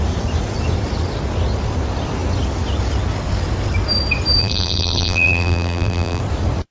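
Birds chirping outdoors over a steady low rumble, with a short flurry of calls about four seconds in that includes a fast high trill. The sound cuts off suddenly near the end.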